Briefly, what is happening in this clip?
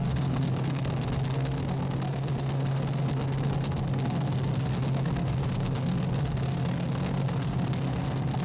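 Top Alcohol Dragster's methanol-burning V8 idling steadily, a loud, even low-pitched drone that holds one pitch throughout.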